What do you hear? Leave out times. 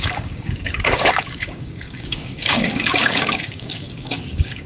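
Hands sloshing and splashing in shallow muddy water, groping through the mud for fish, in irregular bursts.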